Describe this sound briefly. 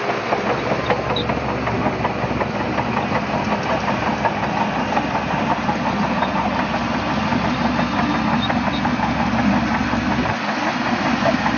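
Shantui DH17C2 bulldozer's diesel engine running steadily while the machine works.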